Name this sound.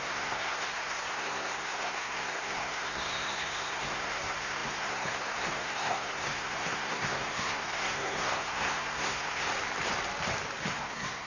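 audience applause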